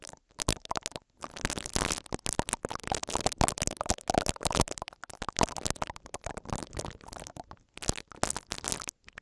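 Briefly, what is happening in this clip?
Silicone-bristled ear-pick brushes rubbing and twisting inside the mesh grilles of a stereo pair of microphones, a close, dense scratchy rustle.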